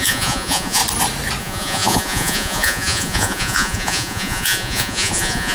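Pomeranian puppy gnawing a wooden paddle hairbrush: faint, irregular clicks and crunches of its teeth on the wooden pins.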